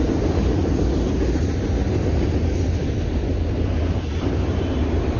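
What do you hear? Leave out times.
Freight train of autorack cars rolling past at close range: a steady rumble of steel wheels on rail, with short high-pitched wheel squeals and clacks now and then.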